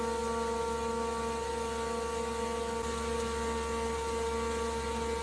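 A 5-ply corrugated cardboard production line running: a steady mechanical drone with several held whining tones over a constant low hum.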